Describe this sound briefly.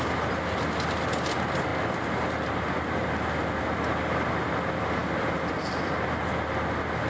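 Steady cabin noise of a jet airliner in cruise: the rush of the turbofan engines and airflow heard from inside the cabin, with a low hum beneath.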